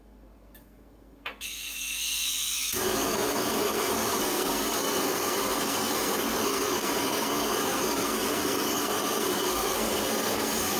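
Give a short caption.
Handheld kitchen torch firing in three bursts of steady hissing flame.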